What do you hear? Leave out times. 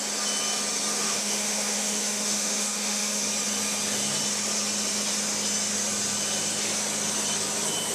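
Wood-Mizer portable band sawmill running steadily under load as its band blade cuts through a pine log, with a high hiss of sawing.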